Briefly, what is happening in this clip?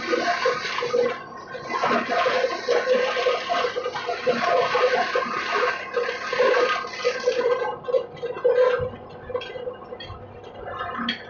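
Bench drill press running with a small bit side-cutting a hand-held block of red angsana wood to trim it. Repeated bursts of rasping cutting come over the motor's hum, with short lulls between passes.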